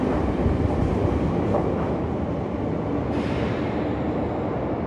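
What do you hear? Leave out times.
Nagano Electric Railway 2100-series limited express pulling out of an underground station and running off down the tunnel: a steady rumble of wheels and motors echoing off the tunnel walls.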